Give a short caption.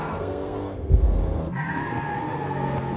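Muscle-car engines revving hard, their pitch rising and falling as they accelerate and change gear, with tyre squeal as the cars slide through turns. The sound changes abruptly several times.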